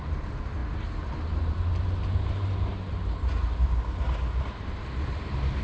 cologne, barbarossaplatz, verkehrszufluss pfälzer strasse
strassen- und bahnverkehr am stärksten befahrenen platz von köln - aufname morgens
soundmap nrw: